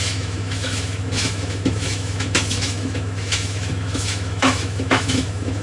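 Potato wedges being moved and tossed by hand on a metal baking tray: a few soft knocks and clicks, the loudest just under four and a half seconds in, over a steady low hum.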